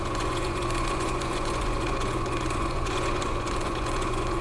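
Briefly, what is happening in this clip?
Homemade three-piston Stirling engine running steadily on a hot plate, driving a magnet up and down inside a wire coil: an even mechanical hum with a fast rattle. It is up to speed and self-running, generating about 3 volts AC.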